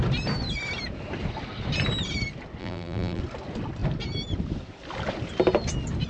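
Wind and water noise around a small boat at sea, with gulls calling overhead in several short bursts of chirpy, stepping cries. The sound cuts off abruptly near the end.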